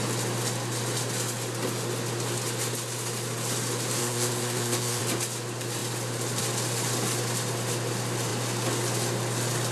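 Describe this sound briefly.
Straw-processing machine running steadily, its tined rotor spinning through loose straw: a constant low hum under a broad rushing noise.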